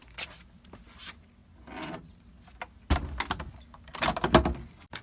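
A wooden fence gate being pushed and rattled, which is locked: scattered clicks and knocks, then a louder run of thuds and scrapes a little past halfway.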